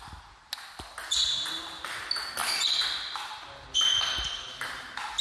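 Table tennis rally: the ball clicking sharply off the bats and the table in quick succession, several hits ringing briefly. The rally starts about half a second in.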